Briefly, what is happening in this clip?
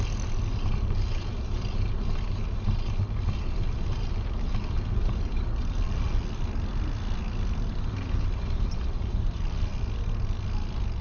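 Wind buffeting the microphone of a camera on a moving bicycle.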